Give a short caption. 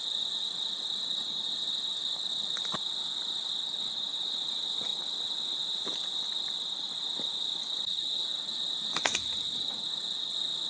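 Crickets trilling steadily in a continuous high-pitched chorus.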